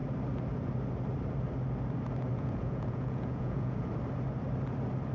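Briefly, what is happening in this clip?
Car interior noise while cruising at a steady speed on a motorway: a constant low drone with road and wind noise, unchanging throughout.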